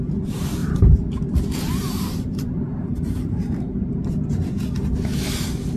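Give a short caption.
Stacks of trading cards being slid, squared and set down on a cloth-covered tabletop.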